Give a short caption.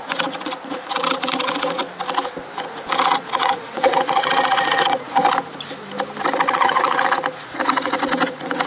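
Small saw blade of a Victorinox pocket knife cutting across a larch board by hand: a run of short back-and-forth sawing strokes with brief pauses between them.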